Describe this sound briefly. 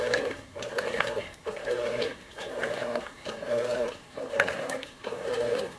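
Electrolux LWI13 top-load washing machine agitating a load of towels in water.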